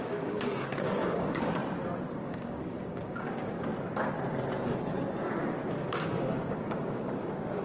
Carrer de Joaquín Costa, Barcelona, Espagne - Barcelone - MACBA -skaters
Barcelone - MACBA (Musée d'Art Contemporain de Barcelone)
L'esplanade du musée est un paradis (ou un enfer son leur niveau) des skaters espagnols.
Ambiance fin de journée.
ZOOM F3 + AKG 451B
Catalunya, España, July 2022